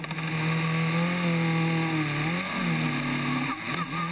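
Formula Student race car's engine, heard from on board, held at steady revs and then pulling away from the start. A few sharp clicks come about a third of half a second in, and the engine note then climbs and drops back as the car accelerates.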